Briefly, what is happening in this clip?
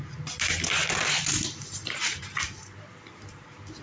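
A sheet of A4 paper rustling as it is folded in half and the crease is pressed flat by hand, in irregular bursts.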